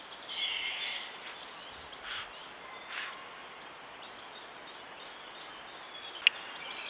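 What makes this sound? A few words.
birds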